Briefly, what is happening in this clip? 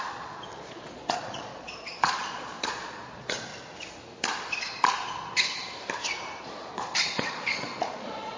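Pickleball rally.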